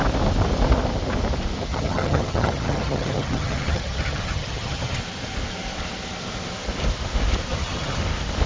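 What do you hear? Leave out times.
Wind rushing over the microphone of a pontoon boat under way.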